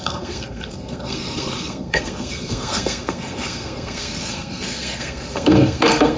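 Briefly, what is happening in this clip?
A man chewing a mouthful of pizza crust close to the microphone: faint wet mouth clicks throughout.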